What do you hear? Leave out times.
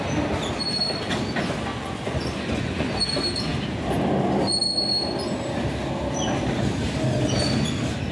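A freight train's covered wagons rolling past, their wheels clacking over rail joints, with brief high-pitched wheel squeals several times.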